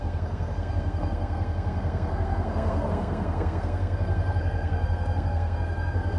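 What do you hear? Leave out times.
EMD GP40-2 diesel-electric locomotive approaching with its turbocharged 16-cylinder engine running: a deep pulsing rumble under a steady high whine.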